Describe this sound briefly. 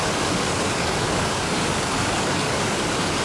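Mountain waterfall cascading over rocks in a narrow gorge: a loud, steady rush of water.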